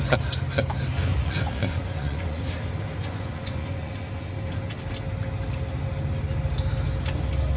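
Steady low rumble of an engine running, with scattered light metallic clicks and knocks from hand work on a spin-on oil filter.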